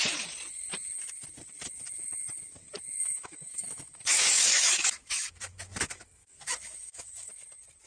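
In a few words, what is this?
disc cutter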